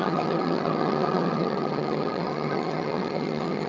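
Airbus A320 cabin noise while taxiing, heard from a window seat over the wing: a steady hum of the jet engines at low thrust with the airframe's rumble, and faint passenger voices underneath.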